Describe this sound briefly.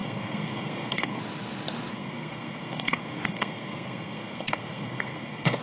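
Computer mouse clicks.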